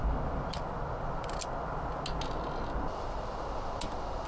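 Self-adjusting wire stripper clicking as its jaws grip and strip the insulation from 16-gauge marine wire: about seven short, sharp clicks at uneven intervals, the loudest about four seconds in, over a steady low background noise.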